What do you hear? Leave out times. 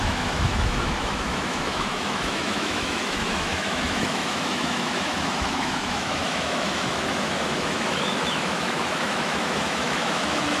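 Stream water rushing steadily over a small rocky cascade and churning into a rock pool.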